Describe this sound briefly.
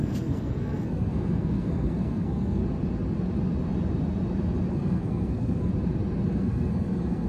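Steady, deep cabin drone of an Airbus A380 in flight, the rush of airflow and engine noise as heard from an economy seat.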